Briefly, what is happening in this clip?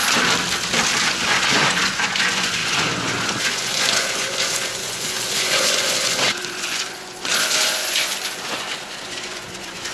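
Skid steer fitted with a forestry mulcher head shredding trees and brush: a steady dense machine noise with frequent sharp cracking and splintering of wood.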